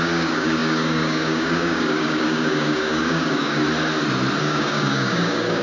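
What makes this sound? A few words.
bulldozer engine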